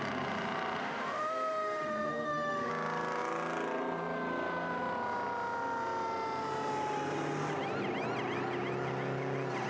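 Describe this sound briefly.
Fire engine sirens wailing as several trucks pass in procession, with their engines running underneath.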